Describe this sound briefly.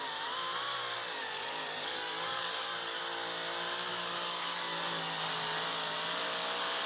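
Pro Modified pulling tractor's engine running at full power through a pull.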